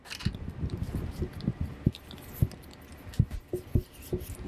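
Irregular crackling and soft clicks and knocks as plastic wrapping is pulled off a grow light's hanging cord and the cord is handled.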